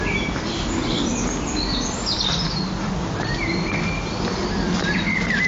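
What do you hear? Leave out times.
Small birds chirping in short, scattered calls over a steady low background rumble, with a few light clicks.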